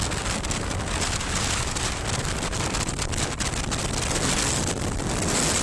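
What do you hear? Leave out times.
Wind rushing and buffeting over the camera microphone on a motorcycle at road speed, a loud steady roar of wind and road noise.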